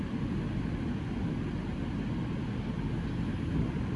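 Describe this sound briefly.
Bombardier R142 subway car running along the track, heard from inside the car: a steady low rumble of wheels on rails with no clear tones or breaks.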